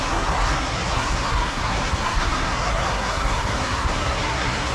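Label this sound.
outdoor ambience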